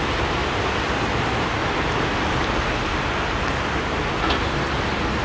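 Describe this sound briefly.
Steady outdoor background noise, a low rumble with hiss, as heard through a handheld phone's microphone, with a few faint clicks as the phone is handled.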